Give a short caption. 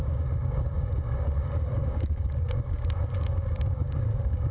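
Wind buffeting the microphone of a handlebar-mounted camera on a road bike riding along at speed: a loud, steady low rumble.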